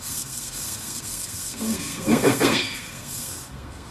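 A person coughs once, a little past the middle, over a scratchy rustling hiss that stops shortly before the end.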